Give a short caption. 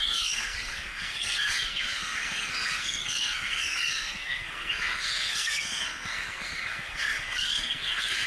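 A continuous chorus of many birds chirping and calling, short high calls overlapping one another without a break.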